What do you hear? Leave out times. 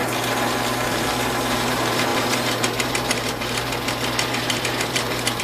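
Milling machine running with a countersink bit cutting into a steel angle rail, a steady hum under the noisy cutting with a couple of sharp clicks.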